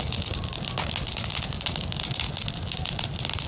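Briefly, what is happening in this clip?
Dry grass burning, crackling and popping.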